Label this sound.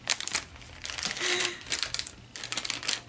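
snack bag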